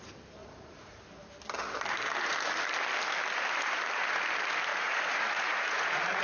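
Audience applause breaks out suddenly about two seconds in and carries on steadily. A voice is heard under it near the end.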